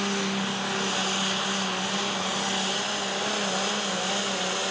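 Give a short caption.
International 1066 Pro Stock pulling tractor's turbocharged diesel engine at full power under load.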